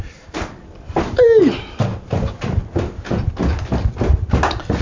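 Footsteps going down indoor stairs with handheld-camera handling thumps, a quick run of knocks from about a second in. A brief sound that slides down in pitch comes just before the knocks start.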